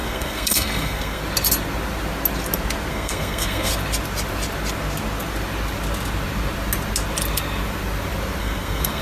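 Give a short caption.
Small metal clicks and taps of precision screwdrivers and tools on an iPhone 7 Plus's screws and internal parts as it is taken apart, coming irregularly over a steady low hum.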